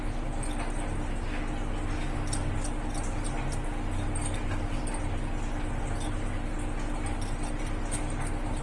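Hands rolling wheat dough into balls for poori and setting them on a steel plate: faint scattered clicks and ticks, with one sharper click near the end, over a low steady hum.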